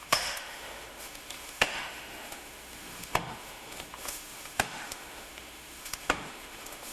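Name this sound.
felling wedge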